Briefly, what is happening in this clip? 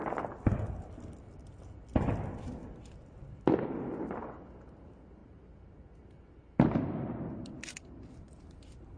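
Aerial firework shells bursting about 500 m away.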